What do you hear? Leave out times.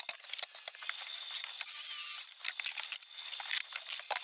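Miter saw cutting pine boards to length.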